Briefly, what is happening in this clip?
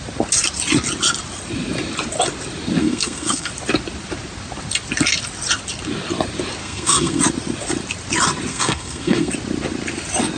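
Powdery freezer frost being bitten and chewed close to the microphone: many short, crisp crunches.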